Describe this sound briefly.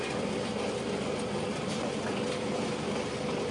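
Vadas deep-frying in hot oil: a steady sizzle over a constant hum.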